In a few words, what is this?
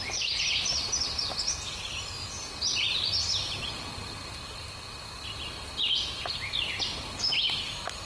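songbird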